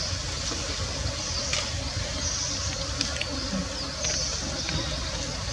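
Outdoor forest ambience: high-pitched insect buzzing that comes in repeated pulses of about a second, over a low rumble, with a few faint clicks.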